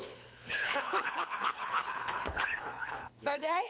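Laughter, with a woman laughing and others chuckling and talking over it; a short burst of voice near the end.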